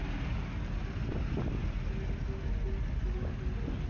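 Engine of a lifted six-door Ford truck running as it rolls slowly past, a steady low rumble.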